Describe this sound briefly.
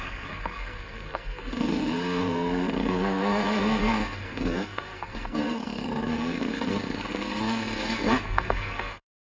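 Motocross dirt bike engine being ridden hard, its pitch climbing and dropping with the throttle in four or five strong surges with quieter running between.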